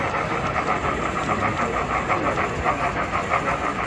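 Model Southern Pacific cab-forward steam locomotive running with its train, giving a steady rapid rhythmic chuffing.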